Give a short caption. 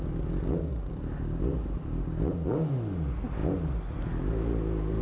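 Kawasaki ZX-6R's inline-four engine through an Austin Racing GP1R exhaust, revving up and dropping back repeatedly through gear changes while riding.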